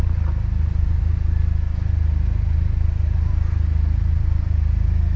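Jeep Wrangler engine running at low, steady revs, a deep even drone while the Jeep crawls along the trail.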